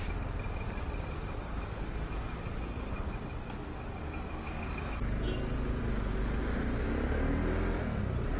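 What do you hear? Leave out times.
Motorcycle engine running with road and wind noise while riding through traffic, a steady low rumble.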